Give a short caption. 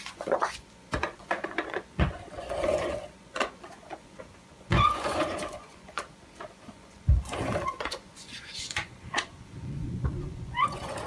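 Paper handling at a craft table: sheets of cardstock rustling and sliding.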